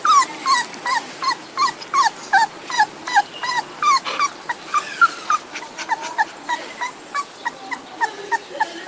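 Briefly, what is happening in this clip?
Month-old puppies whimpering.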